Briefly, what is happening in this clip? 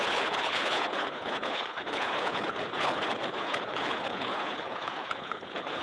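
Steady rush of wind and dirt-track noise picked up by a camera mounted on a motorcycle at speed, with scattered ticks and rattles throughout; no clear engine note stands out.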